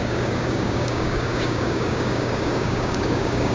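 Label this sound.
flowing water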